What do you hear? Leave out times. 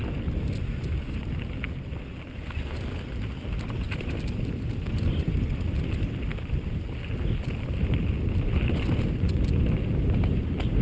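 Mountain bike riding down a dirt singletrack, heard from a helmet-mounted camera: wind noise on the microphone with the tyres and frame rattling over the ground.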